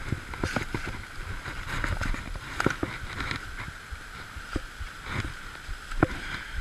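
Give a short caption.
People making their way through a rocky river: irregular knocks, thumps and sloshing water, with a steady high-pitched hum behind them.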